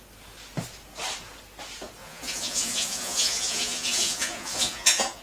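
Kitchen tap running into the sink for about two and a half seconds, the water splashing. There is a light knock about a second in, and a sharper, louder knock near the end just after the water stops.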